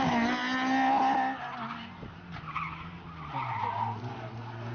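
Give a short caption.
Rally cars passing one after another on a special stage, one of them an Opel Corsa. Each engine revs hard, climbing and dropping in pitch through gear changes, in three loud passes with quieter spells between.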